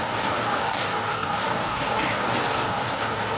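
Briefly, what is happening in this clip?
Steady outdoor background noise, a low even rumble, with a few faint sharp clicks.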